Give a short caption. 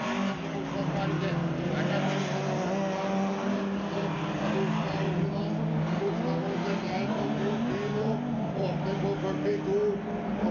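Rallycross race cars running flat out together through a dusty bend, engines revving up and down with gear changes.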